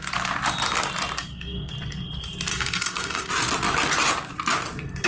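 Scissors snipping through a foil-lined plastic snack packet: a run of quick, crisp cuts with the crinkle of the packet, and a louder snap near the end.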